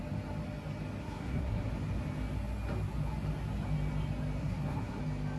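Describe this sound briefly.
An LG 5 kg front-loading washing machine runs its drum motor with a steady hum.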